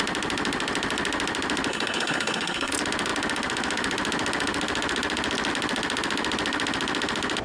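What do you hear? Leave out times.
Film projector running with a fast, even mechanical clatter.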